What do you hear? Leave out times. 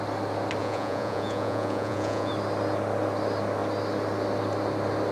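A motor running steadily at one constant pitch, with faint short high chirps scattered above it.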